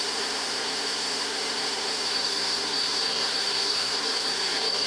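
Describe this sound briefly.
Cheap electric pressure washer switched on.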